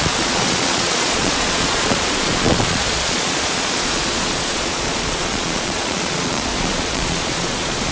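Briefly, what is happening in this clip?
Steady rush of a waterfall and white water, with a few faint knocks.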